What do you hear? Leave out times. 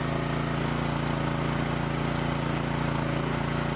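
The small gasoline engine of a log splitter runs steadily at working speed.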